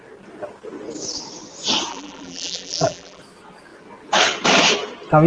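A man laughing close to the microphone: two loud breathy bursts of laughter near the end, then a short voiced "uh".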